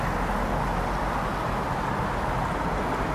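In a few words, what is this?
engine noise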